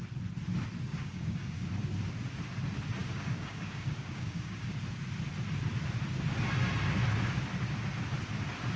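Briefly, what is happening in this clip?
Ambient room noise in a church.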